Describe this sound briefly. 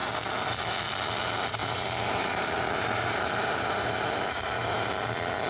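MIG welding arc burning continuously as stay bolts are welded on by hand: a steady sizzling hiss. A low hum runs underneath.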